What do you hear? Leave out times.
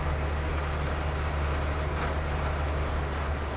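Heavy truck's engine droning steadily with road noise, heard from inside the cab while cruising at highway speed.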